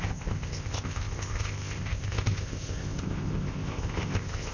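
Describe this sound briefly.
Wind buffeting the camera microphone during a fast mountain bike descent, over the rumble of tyres rolling on wet dirt and gravel, with scattered knocks and rattles from the bike on rough ground.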